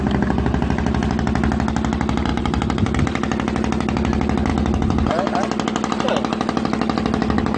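A small engine running with a fast, even, rattling beat; its deepest part drops away about two-thirds of the way through.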